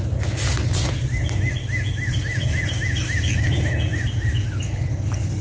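A bird singing faintly: a run of about a dozen quick, evenly repeated up-and-down notes, roughly four a second, lasting about three seconds. A couple of short rustles or knocks come in the first second.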